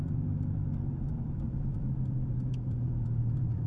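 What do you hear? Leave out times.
Car engine and tyre noise heard from inside the cabin while driving.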